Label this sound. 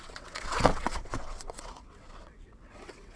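card wrapper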